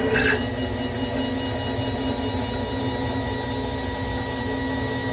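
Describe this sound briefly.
CNC 3040 T-D router running an air cut: its stepper motors drive the threaded rods to move the spindle head, giving a steady whine.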